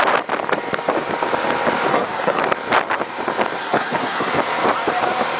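Towing motorboat running steadily at speed, with the rush and splash of its churning wake and wind buffeting the microphone in a few gusts near the start.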